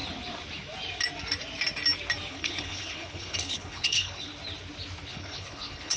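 Miniature steel toy cookware clinking as a tiny frying pan and ladle are set down against other little metal pots: a scattering of short, sharp clinks, the loudest about a second in and again near the end.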